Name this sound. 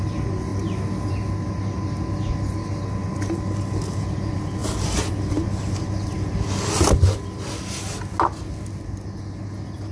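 cement tin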